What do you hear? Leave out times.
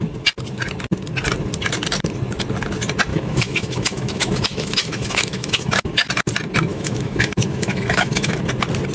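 Plastic cosmetic packaging crinkling and clicking as small packs are handled, opened and sorted with long fingernails, in dense irregular taps and rustles.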